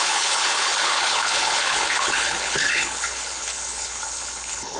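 About half a cup of water poured onto jaggery in a hot pan, sizzling, the hiss loudest at first and slowly dying down. A short knock near three seconds in.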